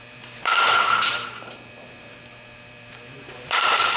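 Softball bat striking the ball twice, about three seconds apart: each hit a sharp crack with a short ringing ping that dies away. A softer knock follows about half a second after the first hit.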